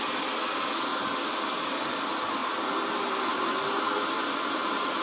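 Small hand-held hair dryer running steadily, blowing on a wet dog's fur.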